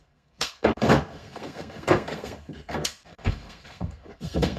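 Bare feet stomping and thumping on the floor in a wild dance: an irregular run of thumps and bangs, starting about half a second in.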